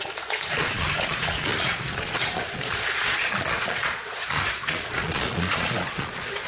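Nine-week-old American bully puppies moving about in a crate bedded with wood shavings: shavings rustling and paws scrabbling, with small puppy grunts now and then.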